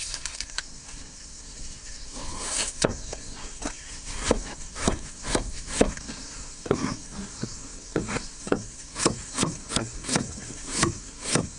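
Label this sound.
knocking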